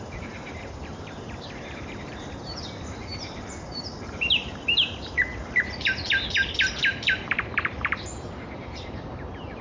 Moscow, Shipilovskyi pr. - Morning Birds, Frogs and Train
Morning, Birds, Frogs, Train, Street Traffic